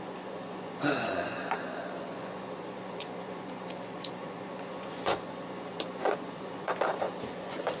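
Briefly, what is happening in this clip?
Screwdriver clicking, tapping and prying at the black plastic case of an HP DeskJet D1660 inkjet printer to work the cover off: many scattered sharp clicks with a few short scrapes, over a steady low hum.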